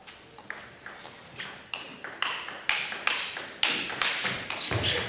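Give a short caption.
Table tennis rally.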